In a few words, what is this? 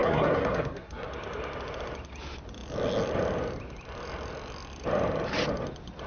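fishing reel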